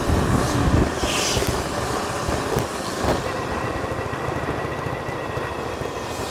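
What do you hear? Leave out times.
Steady rush of wind and road noise from a moving bike, sped up fourfold, with a few short hissing gusts.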